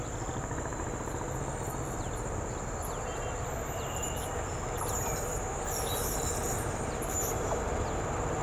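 Passenger train hauled by an electric locomotive approaching: a steady rumble of wheels on rail that slowly grows louder as it nears.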